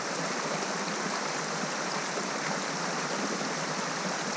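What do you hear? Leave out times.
Small waterfall cascading over rocks into a pool: a steady, unbroken rushing of water.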